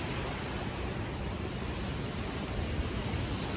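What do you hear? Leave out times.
Steady rushing wind with a low rumble underneath, even throughout with no distinct gusts or claps.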